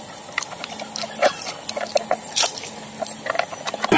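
Scattered light metallic clicks and ticks from a screwdriver working at the timing chain cap screws on a Yamaha Mio Sporty scooter engine, with one sharper click a little past halfway.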